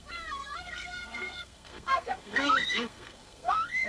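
A woman's high-pitched, wavering cries and moans from offscreen: a long warbling cry, then shorter moans, ending in a cry that rises and falls.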